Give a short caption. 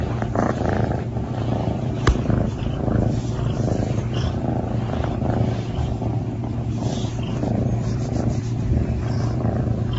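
Kitten purring steadily and continuously.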